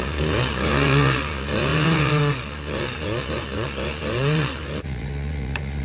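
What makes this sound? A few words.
chainsaw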